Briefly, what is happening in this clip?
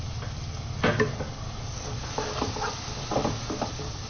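Chopped tomatoes and onions frying in oil in a kadai, with a steady sizzle.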